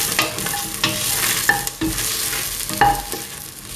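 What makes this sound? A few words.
sautéing food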